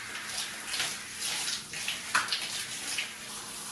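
Shower head spraying water over long hair and onto a tiled floor: a steady hiss with uneven splashing as the flow is moved about, and one sharper splash a little past halfway.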